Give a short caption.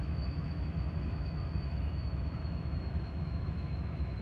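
Steady low rumble of diesel locomotives in a rail yard.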